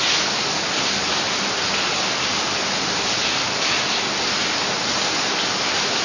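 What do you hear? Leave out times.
Steady hiss of background noise, with a few faint clinks of chopsticks against porcelain bowls.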